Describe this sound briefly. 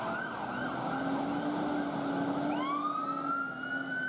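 Fire engine sirens on a turnout.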